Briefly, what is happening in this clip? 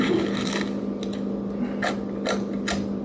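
Clicking on a laptop as a document is scrolled.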